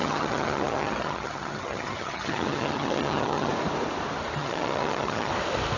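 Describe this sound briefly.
Calm sea water lapping at the rocky shoreline, a steady soft wash that swells and eases a little.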